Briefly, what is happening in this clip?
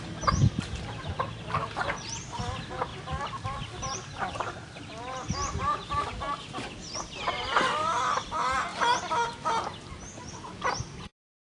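Chickens clucking while feeding, over many short pecking taps.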